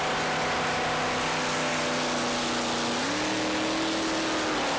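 Supercharged drag boat's engine running flat out as it races across the water: a loud, steady roar whose pitch steps up about three seconds in.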